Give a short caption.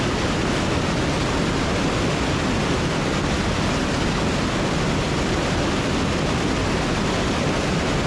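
Mountain headwater stream rushing, a loud, steady wash of running water.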